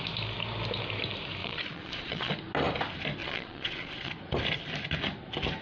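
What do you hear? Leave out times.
Slices of tempeh frying in hot oil in a wok, a steady sizzle with crackles.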